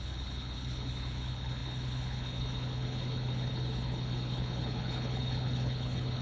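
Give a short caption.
Steady low drone of an airliner's engines heard inside the cabin during the climb after takeoff.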